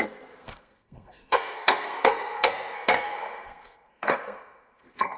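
A run of sharp metal-on-metal knocks, about eight at uneven spacing and loudest in the middle, each ringing briefly: a cast-metal engine thermostat housing being knocked and worked loose.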